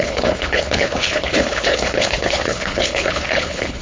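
Guacamole being stirred and mashed in a mixing bowl: an irregular run of wet squishes and clicks of the utensil against the bowl, several a second.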